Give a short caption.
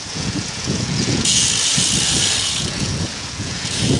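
Wind buffeting the microphone over the road noise of a road bicycle riding in a group.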